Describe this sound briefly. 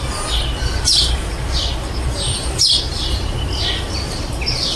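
A small bird chirping.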